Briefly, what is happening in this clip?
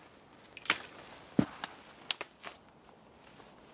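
Dry twigs snapping as they are broken off by hand, many sharp snaps scattered throughout, among footsteps crunching in snow.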